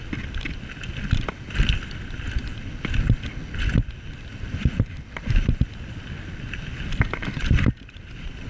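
Mountain bike rolling fast down a dirt trail: a steady rush of tyre and wind noise with irregular knocks and rattles as the bike hits bumps, heaviest between about one and eight seconds in.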